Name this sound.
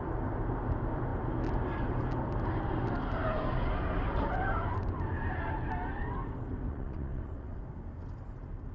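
car interior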